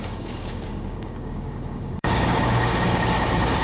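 Steady low hum of an idling pickup, heard from inside the cab. The source is most likely the 2020 Ford F-250's 6.7-litre V8 diesel. About halfway through, an edit cuts suddenly to a louder hum with a faint high steady whine over it.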